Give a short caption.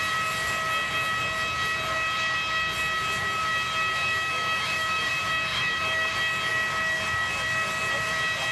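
Steady, high-pitched machine whine made of several even tones over a constant hiss, typical of a parked jet airliner's auxiliary power unit running.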